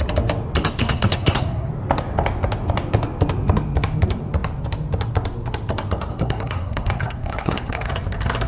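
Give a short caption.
Continuous touch typing on a Realforce 87 tenkeyless keyboard with Topre electrostatic capacitive (contactless) switches and variable key weights, lighter under the little fingers: a dense, even stream of soft keystrokes picked up by a mic lying beside the keyboard.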